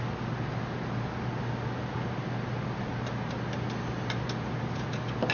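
Steady rush of lab ventilation with a low hum. Near the end come a few light plastic taps and clicks as powder is tapped out of a plastic weigh boat into a blender cup and the boat is set down.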